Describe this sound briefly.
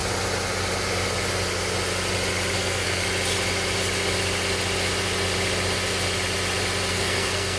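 The EMD diesel engine of a MARC GP39H-2 locomotive idling with a steady, even low hum.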